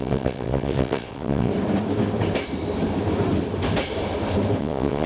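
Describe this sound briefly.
Passenger train running at speed on jointed track: the wheels click over the rail joints again and again over a continuous rolling rumble, with a steady low drone underneath.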